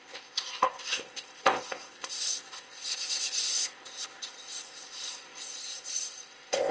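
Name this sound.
drill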